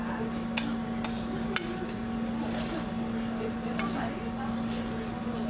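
Chopsticks clicking against a noodle bowl, a few sharp clicks about a half and one and a half seconds in, over a steady low hum and faint background chatter.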